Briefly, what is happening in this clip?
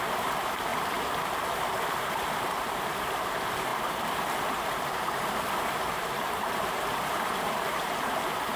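Fast-flowing stream rushing steadily over rocks, an even unbroken wash of water noise.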